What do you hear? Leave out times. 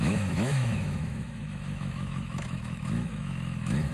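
Kawasaki Z H2's supercharged inline-four through a baffled Scorpion silencer, revving hard and pulling away, rising in pitch and dropping back at each of several gear changes before fading.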